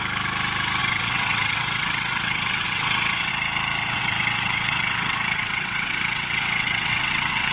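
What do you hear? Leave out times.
Small engine of a walk-behind mini power tiller running steadily as the tiller's rotary tines work through soil.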